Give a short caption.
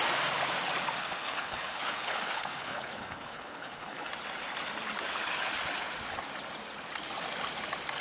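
Small waves washing onto the shore with a steady hiss.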